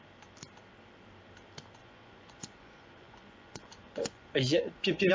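Sparse single clicks of a computer mouse, roughly one a second, over faint steady hiss; a man's voice starts speaking near the end and is the loudest sound.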